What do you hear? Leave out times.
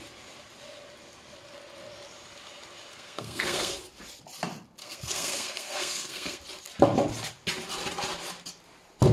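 A foam slab sliding and rubbing over a plywood table as it is pushed through a hot-wire foam cutter.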